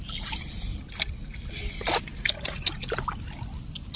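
Boots squelching and sloshing through wet mud and shallow water, with scattered light clicks and knocks.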